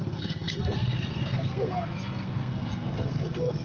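Several people talking indistinctly over a steady low hum.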